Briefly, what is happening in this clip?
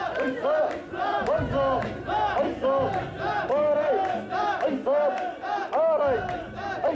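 Mikoshi bearers chanting in unison as they carry and bounce a portable shrine, many voices shouting a short rhythmic call, "essa", over and over.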